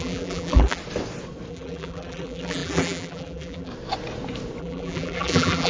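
Three short bursts of clinking and rustling from things being handled, about half a second in, about two and a half seconds in and near the end, over a steady faint hum.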